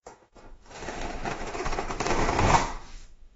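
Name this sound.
box cutter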